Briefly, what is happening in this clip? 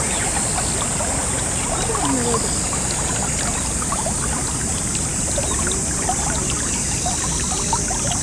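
Shallow river flowing and rippling, a steady rush full of small splashes and trickles.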